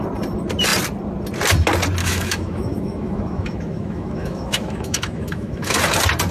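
Steady low drone of a military drone (UAV) overhead, with rustling handling noise and a thump about one and a half seconds in and another burst of rustling near the end.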